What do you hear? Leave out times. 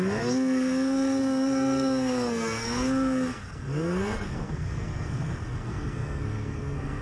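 Polaris Axys snowmobile engine revving up and down over and over as the sled works through deep powder.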